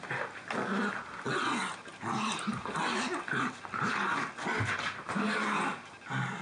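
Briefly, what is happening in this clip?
Small dogs play-fighting, growling in short, repeated bursts as they wrestle.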